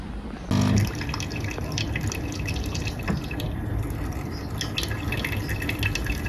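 Siemens EQ.300 bean-to-cup coffee machine dispensing coffee into a glass of ice cubes. A brief loud mechanical hum comes about half a second in, then coffee dripping and trickling, with many small crackles.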